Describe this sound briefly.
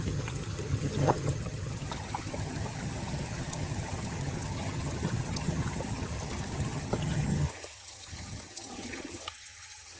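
Heavy rain falling, a continuous hiss, with a few louder low rumbles now and then.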